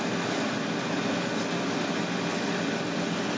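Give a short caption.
Steady, even running noise of an industrial roll-cutting guillotine machine and its through conveyor, with a faint high steady whine. No blade stroke or impact is heard.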